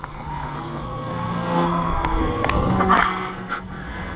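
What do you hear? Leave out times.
Electric RC Cap 232's brushless motor and 9x4 propeller buzzing as the plane flies past.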